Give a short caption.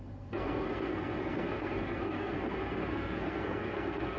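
Eggs set one by one with a metal spoon into a stainless steel pot of water, with scattered light clinks of spoon and shells against the pot.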